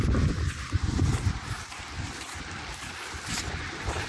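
Wind buffeting the microphone in low, uneven rumbles that die down about halfway through, leaving a faint hush.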